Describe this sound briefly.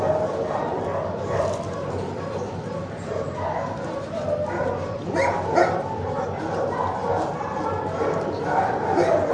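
Many dogs barking and yipping together in a shelter kennel block, a continuous overlapping din with frequent sharp barks.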